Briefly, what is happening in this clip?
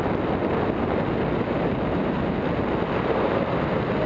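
Wind from the paraglider's flight speed buffeting a selfie-stick action camera's microphone.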